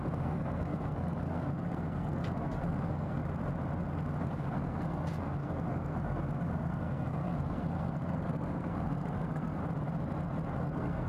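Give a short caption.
Steady low cabin drone of a Boeing 737-700 in flight, the rush of airflow and the hum of its CFM56-7B engines as heard from a window seat.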